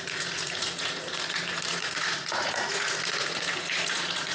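Cumin seeds, fenugreek seeds and a dried red chilli sizzling and crackling in hot mustard oil in a small tadka pan, stirred with a spoon near the end.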